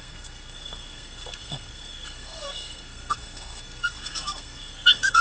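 A dog whining: a few faint short whimpers, then a quick run of loud, high-pitched whines near the end.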